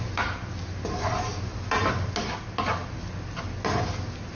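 Spatula scraping and stirring diced carrots and green beans sautéing in oil in a non-stick frying pan, in short uneven strokes about every half second to a second, over a light sizzle.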